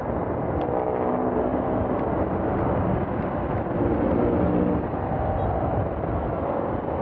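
City road traffic heard from a moving bicycle: a steady rush of noise with the changing hum of passing motor vehicles' engines.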